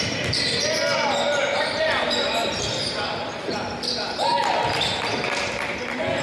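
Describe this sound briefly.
Basketball dribbled on a hardwood court during live play, with players' shouts and calls echoing around a large gym.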